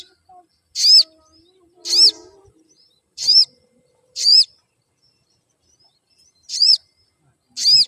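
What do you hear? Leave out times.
Male olive-backed sunbird (sogon) giving a long series of sharp, high chirps.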